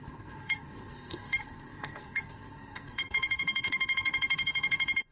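Toy pedestrian traffic light beeping: a slow beep about once a second, then, a little past halfway, a fast run of about eleven beeps a second, the crossing signal for 'walk' on green. It breaks off suddenly just before the end.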